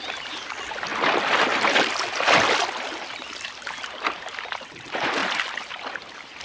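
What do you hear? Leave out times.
Nile crocodiles thrashing and spinning on a carcass in shallow mud and water.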